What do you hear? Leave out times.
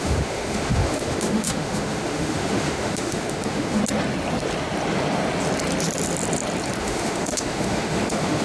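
Metal tongs working among gooseneck barnacles on a rock, giving scattered sharp clicks and scrapes against the shells over a steady low background hiss.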